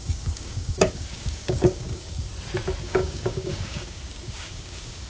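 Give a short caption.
Sliced button mushrooms and onions frying in olive oil in a hot frying pan.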